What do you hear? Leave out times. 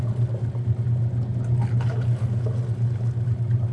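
Electric meat grinder running with a steady low hum while mincing peeled garlic cloves, with a few faint knocks.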